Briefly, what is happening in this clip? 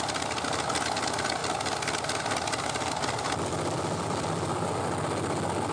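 Wright nine-cylinder radial aero engine running steadily on a test stand, turning its propeller.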